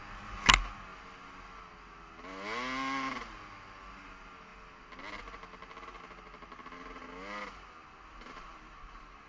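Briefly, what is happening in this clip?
2015 Kawasaki KX450F's single-cylinder four-stroke engine on a woods motocross track, blipped through repeated bursts of throttle that rise and fall in pitch, dropping back to a lower off-throttle sound between them.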